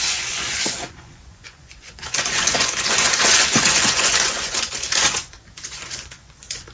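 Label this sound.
plastic bag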